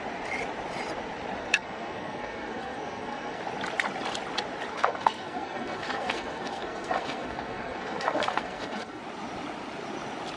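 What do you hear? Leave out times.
Shallow rocky stream running steadily.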